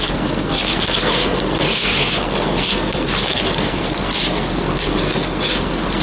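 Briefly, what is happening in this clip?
Gloved hands pressing and flexing a silicone soap mold to push set cold-process soap out of it: irregular soft rustles and scrapes of glove on mold and mold on the board.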